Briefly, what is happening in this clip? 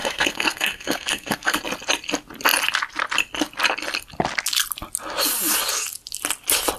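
Close-miked eating sounds: a person chewing and slurping saucy ramen noodles and tteokbokki, with many short, sharp, wet clicks of mouth and food.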